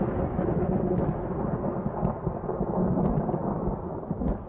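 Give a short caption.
A thunderclap that starts loud and rolls on as a long rumble, its sharper upper sound slowly dying away while the low rumble carries on.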